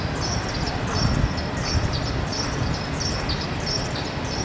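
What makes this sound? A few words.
bird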